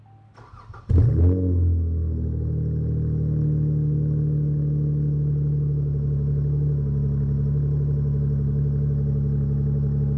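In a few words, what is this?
car exhaust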